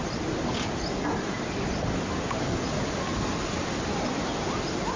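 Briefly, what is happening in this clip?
Steady outdoor background hiss with scattered faint clicks and a few short, faint chirps; no clear sound from the orangutans themselves.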